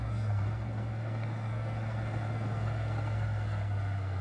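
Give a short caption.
Heavy earth-moving machine's diesel engine running steadily, a loud low drone with small shifts in its note now and then.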